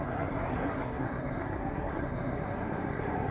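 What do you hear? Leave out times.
2011 Kymco MXU 400 4x4 ATV's single-cylinder engine running steadily under way. Its pitch rises and falls a little with the throttle.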